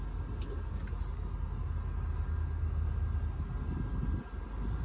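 2013 International TerraStar medium-duty truck's diesel engine running smoothly as the truck pulls away in drive, a steady low hum heard from inside the cab. A few light clicks sound in the first second or so.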